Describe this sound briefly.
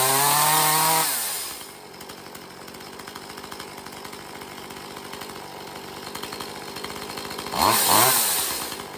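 Echo CS-2511T top-handle chainsaw's two-stroke engine idling and being revved.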